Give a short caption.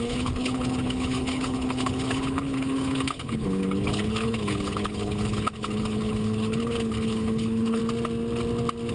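Historic Mini Cooper S rally car's engine, heard from inside the cabin, running flat out on a gravel stage. It holds a high, steady pitch for long stretches, broken several times by quick drops and recoveries at lifts and gear changes. Steady gravel and tyre noise runs underneath.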